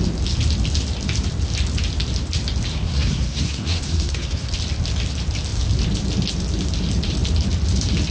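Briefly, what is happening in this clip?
Steady rain pattering.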